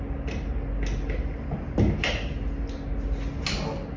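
Several short clicks and knocks of a plastic trolley wheel being worked and pushed onto the frame's metal axle rod, the loudest about two seconds in. A click like this is the sign that the wheel has snapped into place and is properly fitted.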